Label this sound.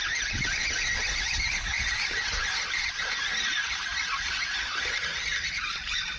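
bird flock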